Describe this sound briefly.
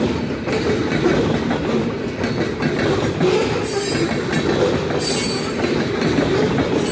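Freight train of covered hopper and tank cars rolling steadily past, with a continuous rumble of steel wheels on the rails and brief high-pitched wheel squeals now and then.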